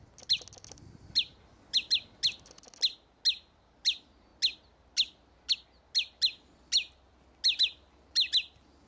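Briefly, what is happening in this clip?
Wood sandpiper calling.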